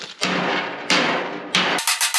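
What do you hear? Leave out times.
Cordless impact wrench hammering on trailer wheel lug nuts in rapid bursts.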